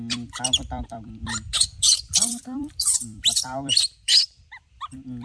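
Water splashing in short bursts as a newborn baby monkey is washed by hand in shallow water, under a man's voice talking.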